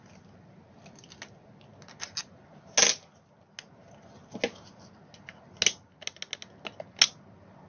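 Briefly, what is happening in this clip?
Irregular sharp clicks and light clatters of hard plastic and metal parts being handled and pried apart on a wooden bench while a DeWalt hammer drill is disassembled.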